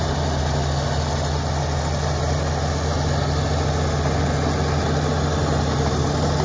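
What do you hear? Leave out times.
Heavy diesel engines of earthmoving machinery, a bulldozer and dump trucks, running steadily with a low, even drone.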